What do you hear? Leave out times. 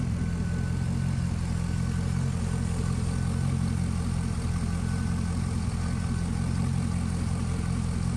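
A 2007 Corvette C6's 6.0-litre LS2 V8 idling steadily.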